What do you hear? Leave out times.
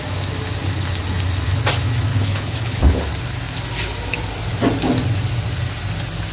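Breadcrumb-coated bread balls shallow-frying in oil in a pan.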